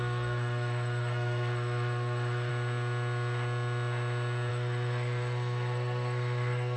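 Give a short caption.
Electric motor and propeller of a remote-controlled FPV aircraft, heard through its onboard camera: a steady hum with many overtones.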